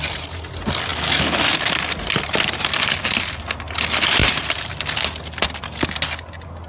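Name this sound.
handling noise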